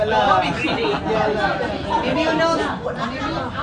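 A group of people chatting, several voices overlapping so that no single speaker stands out.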